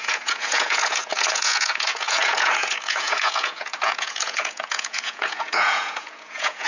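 Thin plastic bag crinkling and crackling irregularly as hands handle the clear plastic model-kit parts sealed inside it, easing off briefly near the end.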